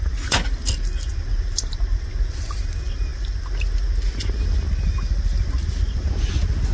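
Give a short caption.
Insect trilling steadily at a high pitch.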